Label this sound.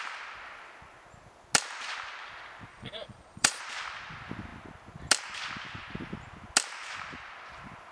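rifle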